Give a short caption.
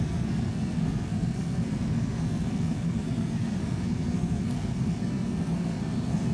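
A vehicle engine idling steadily, heard from inside the cab as a low, even hum.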